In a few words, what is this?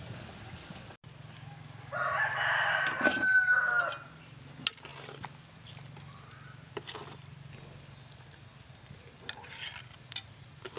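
rooster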